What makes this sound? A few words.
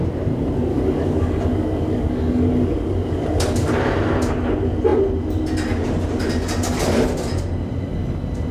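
elevator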